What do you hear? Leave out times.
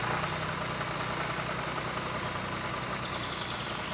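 Small motor of a miniature DIY model tractor running steadily.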